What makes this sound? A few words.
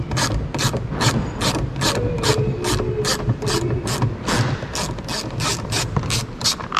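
ratchet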